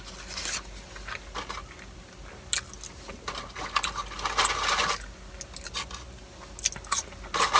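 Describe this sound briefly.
Close-up chewing of a bite of a McDonald's burger with lettuce: a run of small crisp crunches and wet mouth clicks.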